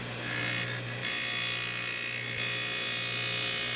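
Rush Model 132 drill grinder's wheel grinding the lip face of a drill, a lip-correction pass on the second side of the point. The motor hums steadily, and about half a second in a high grinding whine starts. It breaks off briefly around a second in, then runs on steadily.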